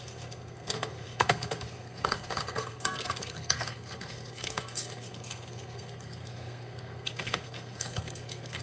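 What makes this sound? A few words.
clinking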